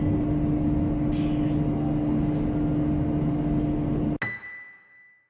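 A steady mechanical hum with a held low tone and a light rattle, with a couple of faint clinks, stops abruptly about four seconds in on a ringing metallic ding that fades away.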